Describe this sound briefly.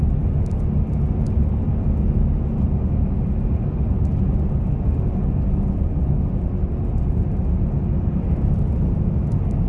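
Steady low rumble of a car being driven, engine and tyres on tarmac heard from inside the cabin.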